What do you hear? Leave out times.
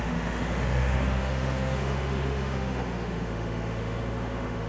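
Caterpillar 906H compact wheel loader's diesel engine running as the machine drives about and works its bucket, the revs rising and falling.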